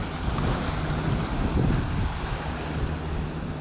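Motorboat engine running steadily as the boat moves away, with a low steady hum, over wind noise on the microphone.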